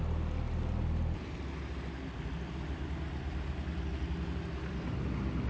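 Outboard motor of an aluminium tinny running steadily under way, with water rushing past the hull. About a second in, the drone drops in loudness.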